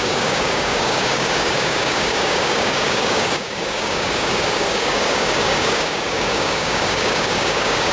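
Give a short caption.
River rapids.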